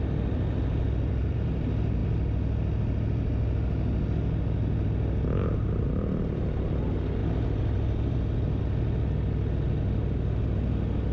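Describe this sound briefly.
2019 Aprilia Tuono's V4 engine running steadily at low revs as the motorcycle rolls slowly at around 7 to 20 mph, with a deep, even rumble.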